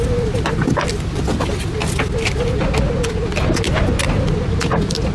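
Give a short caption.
Scissors snipping foam weather stripping, with scattered small clicks and taps as the cut pieces are handled and pressed into place as a gasket.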